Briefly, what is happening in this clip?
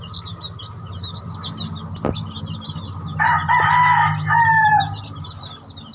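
A group of one-week-old native chicks peeping constantly in rapid, high cheeps.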